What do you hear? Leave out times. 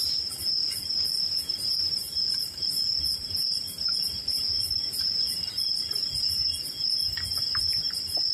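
Crickets chirping: a faint, steady high trill with a quicker, evenly repeating pulsing above it.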